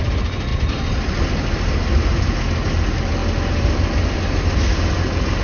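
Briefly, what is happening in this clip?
Engine rumble and road noise from inside a bus cabin while it drives through traffic, steady and loud with a deep low drone.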